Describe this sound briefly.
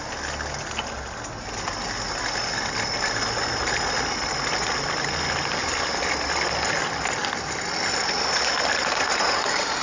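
Model garden-railway train of wooden skip wagons running on 32 mm gauge track: the wheels clatter on the rails beneath the low whirr of the locomotive's electric gearhead motor. The sound grows louder as the train comes close and passes.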